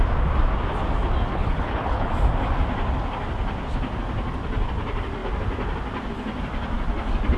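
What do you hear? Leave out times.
Black 5 steam locomotive No. 45231 approaching with a train.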